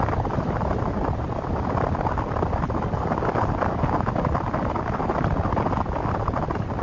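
Steady rumbling noise with no clear tone.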